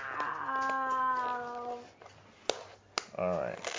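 A voice holds one drawn-out, slightly falling note, then three sharp clicks follow in the second half: the ratchet strap buckle of a Peloton cycling shoe being worked.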